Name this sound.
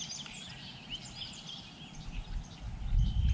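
birds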